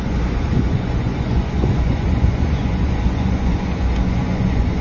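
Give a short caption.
A truck engine idling steadily, with a few sharp metallic clicks as jumper-cable clamps and battery hardware are handled.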